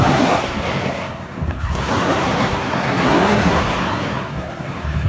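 Sea waves washing onto a beach, the surf swelling and ebbing twice, with wind rumbling on the microphone.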